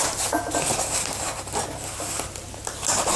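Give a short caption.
Swiss Army knife blade cutting through packing tape on a cardboard shipping box, with irregular scraping, rustling and sharp clicks of the tape and cardboard as the flaps are worked open.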